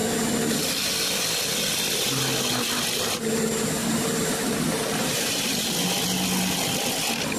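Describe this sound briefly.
Wood lathe running with a gouge cutting a spinning silver maple blank.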